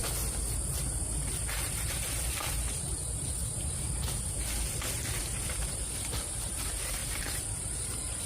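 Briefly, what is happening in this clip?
A steady high-pitched insect drone over a low rumble, with occasional light clicks and rustles.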